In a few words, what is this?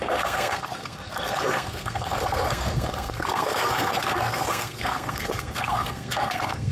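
water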